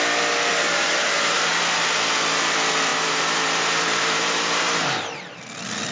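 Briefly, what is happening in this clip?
Multi-engine modified pulling tractor running at full throttle as it pulls the sled.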